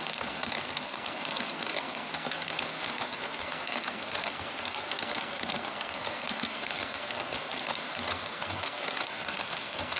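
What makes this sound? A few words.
model train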